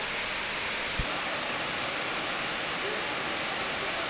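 Steady rushing of a tiered waterfall, Cambugahay Falls, pouring into its plunge pool. There is a brief low bump about a second in.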